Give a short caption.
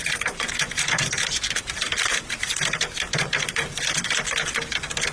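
A flock of European goldfinches pecking at and cracking sunflower seeds on a concrete ledge close to the microphone: a rapid, irregular clatter of beak taps and seed-husk clicks.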